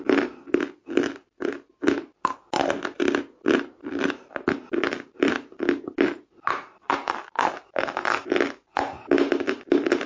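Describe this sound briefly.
Lumps of chalk being bitten and chewed close to the microphone.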